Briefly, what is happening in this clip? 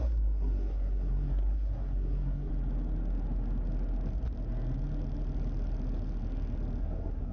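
A car being driven, heard from inside the cabin through a windshield-mounted phone: a heavy low road-and-engine rumble, with the engine note rising and falling as the car speeds up and slows.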